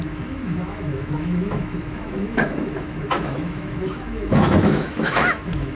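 A baby shifting and bumping against a hollow plastic toy box as it tips over the rim, with a couple of light knocks and then a louder scraping bump a little past three-quarters through. Faint voices and a steady low hum sit underneath.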